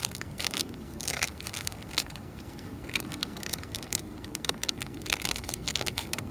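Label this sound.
foil packet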